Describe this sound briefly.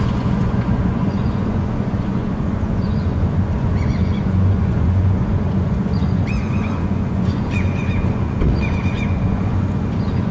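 Short, pitched bird calls repeat over a steady low rumble of background traffic.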